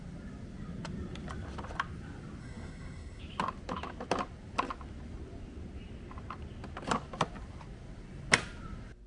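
Sharp plastic clicks and knocks as the dirty-water tank of a Bissell CrossWave wet-dry vacuum is unlatched and handled, about eight in all, scattered over a low steady rumble. The loudest click comes near the end.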